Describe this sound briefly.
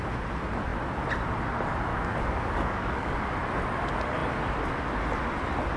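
Street traffic on wet roads.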